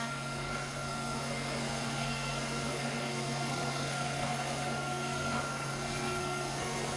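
ATC CNC router spindle milling wooden door parts: a steady machine drone with several constant whining tones over a hiss of cutting noise.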